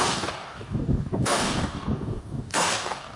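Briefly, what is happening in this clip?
Four shots from a Polish P-83 Wanad 9x18mm Makarov pistol. The first stands alone.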